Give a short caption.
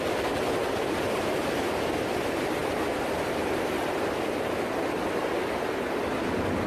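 Ocean surf.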